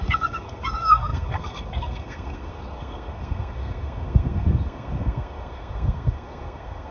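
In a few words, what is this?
dog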